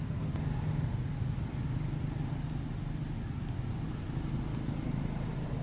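Steady low hum of a running motor.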